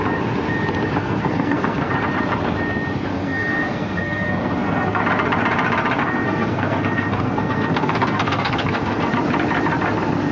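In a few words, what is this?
excavator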